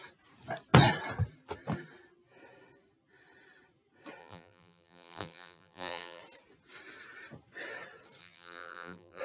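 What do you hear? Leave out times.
A man breathing hard and wheezing from exertion, mixed with irregular footfalls and knocks on a staircase.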